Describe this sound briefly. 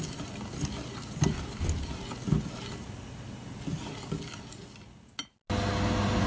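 A wire whisk stirring thin rice-flour batter in a bowl, faint, with soft irregular knocks of the whisk against the bowl that fade away.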